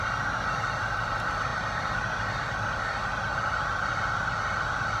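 Electric heat gun running steadily, its fan blowing with a low hum and a whining hiss, as it shrinks adhesive-lined heat-shrink butt connectors on wiring.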